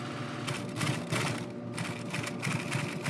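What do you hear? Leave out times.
Industrial post-bed sewing machine stitching a leather boot upper in short runs that stop and start, with a steady hum between runs.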